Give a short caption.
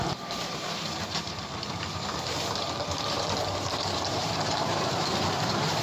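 A battery-powered Lego toy train running on plastic Lego track: a steady motor whir and wheel rumble with faint irregular ticks.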